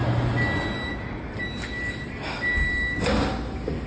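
Over-the-range microwave oven: its running hum cuts off about half a second in, it sounds a series of high beeps (one longer, then three short), and its door is released with a loud clunk about three seconds in.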